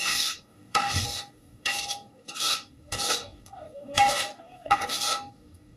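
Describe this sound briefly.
A metal spatula scraping and knocking against a metal wok as the cooked filling is scraped out onto a plate.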